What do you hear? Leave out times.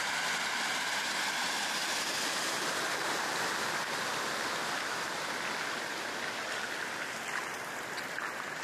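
Rain pouring onto a flooded street: a steady rush of water with many small splashes and patters.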